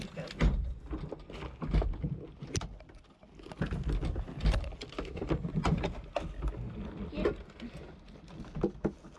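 Goats nuzzling and bumping against the camera: irregular thumps and rubbing right at the microphone, the strongest about a second, two seconds and nearly five seconds in, among scattered clicks and rustles.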